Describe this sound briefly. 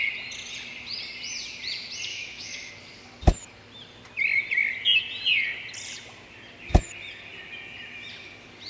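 Birds chirping and twittering throughout.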